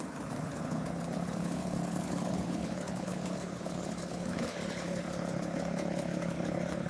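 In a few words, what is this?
motorcycle engine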